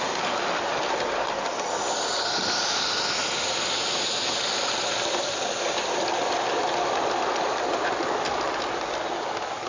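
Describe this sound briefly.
Small live-steam garden-scale locomotive hauling a train of wagons past.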